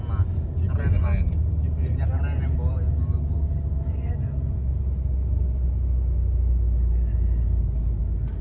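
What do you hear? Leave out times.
Steady low rumble of a car on the move, heard inside the cabin, with voices talking now and then over it.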